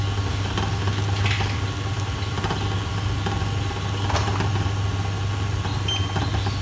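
Glass-top cooktop humming steadily under a lidded pot of soup, with a few faint ticks from the heating pot. A short high beep comes near the end, as the cooktop setting is changed to turn the heat down.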